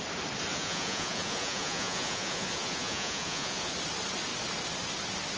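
Muddy stormwater flood runoff rushing across a road, a steady dense rushing noise that sets in at once and holds without a break.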